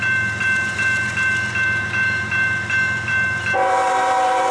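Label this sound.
train horn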